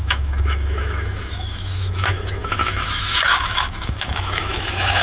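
A yellow warning sticker being picked at with a fingernail and peeled off the aluminium power-supply casing of a Longer LK5 Pro 3D printer. It gives a few faint clicks, then a short tearing rasp about halfway through and a longer one near the end.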